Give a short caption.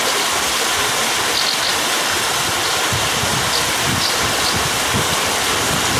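Steady rush and splash of water spilling from a wooden flume onto the buckets of a turning wooden overshot waterwheel.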